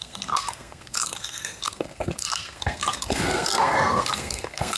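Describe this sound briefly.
Close-miked wet mouth sounds of a tongue licking creamy mango quark from inside a glass dessert coupe: many sharp wet clicks and lip smacks.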